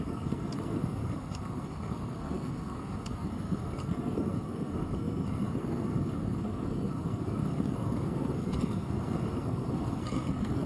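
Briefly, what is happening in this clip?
Steady low rumble of wind and road vibration on a handlebar-mounted GoPro Hero 2 while cycling on a paved path, with a few light clicks scattered through it.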